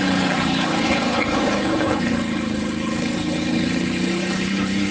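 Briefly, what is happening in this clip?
ATV engine running as the quad climbs a rocky dirt trail, growing louder as it approaches, with its pitch rising and falling with the throttle.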